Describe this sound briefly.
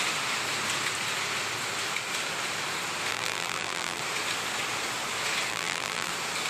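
Yarn-winding machinery in a textile mill running: a steady, even wash of mechanical noise with no distinct knocks or changes.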